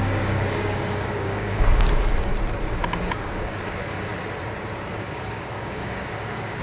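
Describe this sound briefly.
Steady engine and machinery noise of a construction site.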